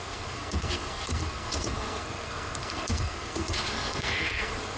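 Computer keyboard keys being typed in short, irregular runs of single clicks as a file name is entered.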